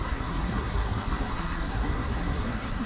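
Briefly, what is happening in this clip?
Parallel-twin motorcycle being ridden at road speed: steady wind rush on the microphone over the engine's running.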